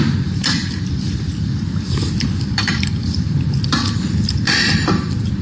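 Spoon clicking against a plate and bowl while a person eats, with mouth and chewing sounds: about ten sharp clicks at uneven intervals.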